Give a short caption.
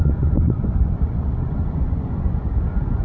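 Car cabin noise while the car drives slowly: a steady low engine and road rumble.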